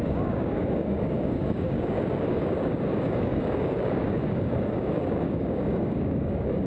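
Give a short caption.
Wind rushing over a handheld action camera's microphone in flight on a tandem paraglider: a loud, steady low rumble that never lets up.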